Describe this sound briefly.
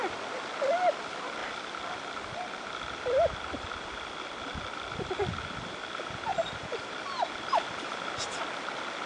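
Evening outdoor chorus of night creatures: a steady high-pitched drone, with short squeaky calls that rise and fall scattered throughout.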